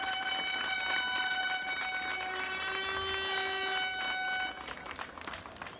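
A vehicle horn sounding one long steady blast of about five seconds, with a second, lower note joining partway through, then cutting off.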